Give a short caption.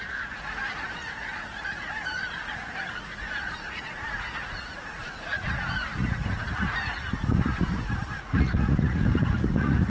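A large flock of wild geese honking in flight, a continuous chorus of overlapping calls.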